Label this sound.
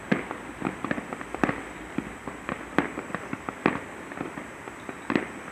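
fireworks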